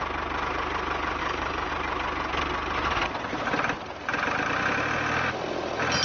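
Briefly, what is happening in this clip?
Tractor engine sound running steadily, laid over footage of toy vehicles that have no engines.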